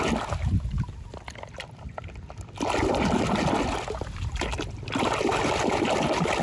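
Water splashing and sloshing as a hand swishes a plastic toy car back and forth through shallow muddy water. It fades after the first second and comes back in two bouts, about three seconds in and about five seconds in.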